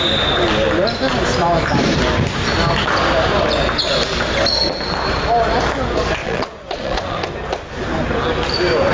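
Table tennis balls clicking sharply off paddles and tables in quick irregular strokes, from this rally and the other matches in the hall, over a background of players' voices.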